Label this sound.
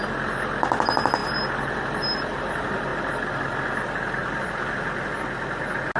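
gunfire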